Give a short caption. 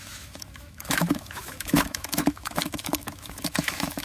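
Eels and fish shaken with water out of a bamboo tube trap into a plastic bucket, splashing and slapping against the bucket in an irregular run of wet taps and knocks.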